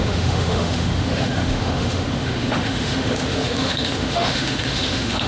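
Hotteok pancakes shallow-frying in a tray of hot oil, a steady sizzle over a low hum, with a few faint clicks.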